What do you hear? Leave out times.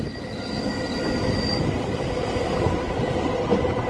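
Rhaetian Railway narrow-gauge train running, heard from aboard: a steady rumble of wheels on the track with thin, high wheel squeal on curves.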